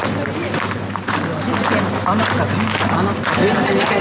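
Footsteps on paving with indistinct voices of people talking nearby, the voices growing clearer in the second half.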